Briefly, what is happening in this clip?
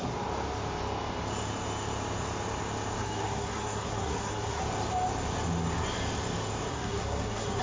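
Tram running along the track, heard from inside the car: a low rumble that grows steadily louder, with scattered sharp clicks from the wheels and rails.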